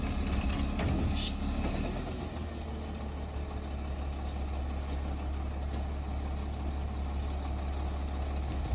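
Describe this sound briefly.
Mack LE garbage truck with a Curotto Can arm, its engine running under repeated clanks and bangs as the arm grabs and tips a cart into the can.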